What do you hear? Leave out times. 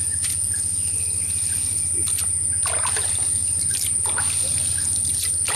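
Water trickling and dripping as a gillnet is lifted over the side of a wooden canoe.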